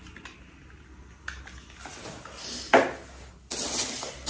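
Objects being handled: a single sharp knock about three seconds in, as of something set down on a hard surface, then rustling from the next item being picked up.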